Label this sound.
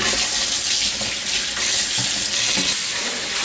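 kitchen tap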